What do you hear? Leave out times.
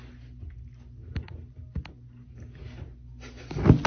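Phone handling noise: a faint low hum with a couple of light clicks.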